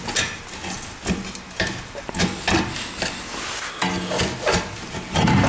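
A rusty rear brake caliper being levered off its carrier with a metal pry tool: scattered light clicks and scrapes of metal on metal, then a louder knock about five and a half seconds in as the caliper comes free.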